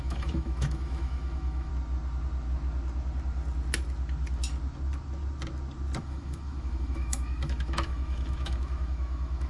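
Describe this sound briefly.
Scattered small clicks and rattles of hand tools and electrical wire being handled: a wire stripper stripping insulation and wires pushed into Wago lever connectors.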